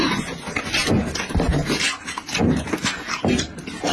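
Close-up eating noises over roast sheep head: a string of irregular wet mouth clicks and smacks from chewing, with a few knocks of bone on a wooden board, one heavier thud about one and a half seconds in.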